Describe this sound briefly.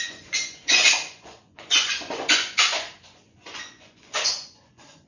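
Styrofoam packing pieces squeaking and scraping in a run of short rubs as they are worked off a scooter.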